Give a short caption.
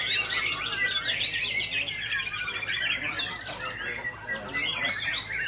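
White-rumped shamas singing at once, a dense, unbroken tangle of overlapping whistles, rapid trills and chirps from several birds.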